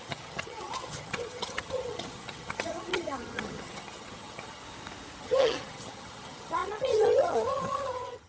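Indistinct high-pitched voices heard a few times, loudest near the end, over a hum of background noise with scattered clicks of handling and footsteps on a hard shop floor.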